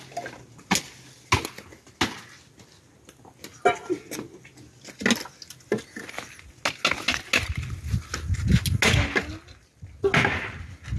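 Irregular sharp knocks and cracks, spaced a second or more apart at first, then coming faster from about seven seconds in over a low rumble, with the two loudest cracks near the end.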